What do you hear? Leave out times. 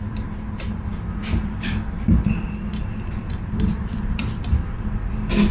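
Allen key working the screws of a minibike engine's intake manifold, with small metallic clicks and scrapes throughout and a few louder knocks.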